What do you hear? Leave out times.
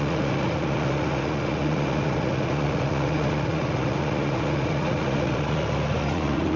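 Tractor engine running steadily at a constant speed, a deep even hum heard from inside the cab.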